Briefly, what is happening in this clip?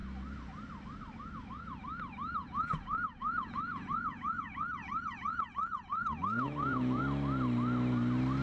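A police siren sounding a fast yelp, over a sport motorcycle's engine running low.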